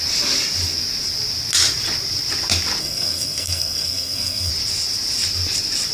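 Maize cobs roasting on a wire grill over charcoal, giving a sharp pop about one and a half seconds in, a smaller one a second later and a few faint ticks. Under it runs a faint, steady high chirring of insects.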